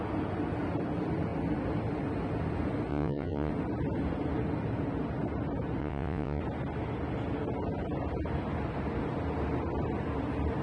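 Hong Kong MTR M-train running into an underground station behind platform screen doors, giving a loud, steady rumble of wheels and running gear.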